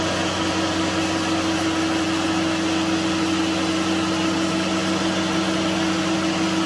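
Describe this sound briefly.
Cook's band sawmill running under load as its blade cuts through a log: a steady machine drone with a steady humming tone.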